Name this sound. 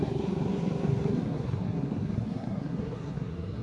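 vehicle engine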